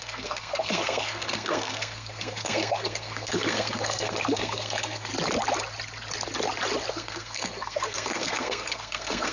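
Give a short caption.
Fish splashing and slurping at the water surface as they take floating feed pellets in an aquaponics fish tank, irregular splashes coming thick and fast. A steady low hum runs underneath.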